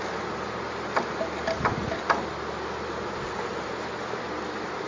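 Honeybee colony humming steadily around an open brood box, with a few light knocks a little before and after one and a half seconds in.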